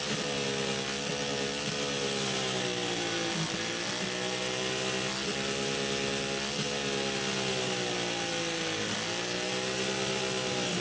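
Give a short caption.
Small Chinese ATV engine running on its newly fitted replacement DC CDI ignition: a sign the homemade ignition works. Engine speed sags and picks back up again and again.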